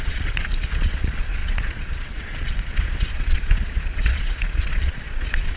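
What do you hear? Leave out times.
Diamondback Recoil 29er mountain bike ridden over a dirt singletrack, heard from a helmet-mounted GoPro: wind buffeting the microphone and the tyres rumbling over the ground, with scattered sharp clicks and rattles from the bike over bumps.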